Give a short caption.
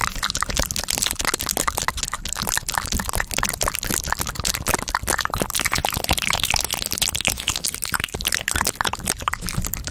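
Close-miked ASMR mouth sounds and hand sounds: a fast, dense stream of wet clicks and crackles, with hands rubbing and cupping right over a condenser microphone.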